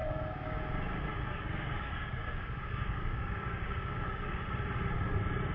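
Steady low rumble of a motor vehicle running, engine and road noise.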